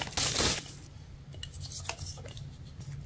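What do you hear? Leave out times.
A hard plastic emergency hammer and its plastic mounting bracket handled in the hands.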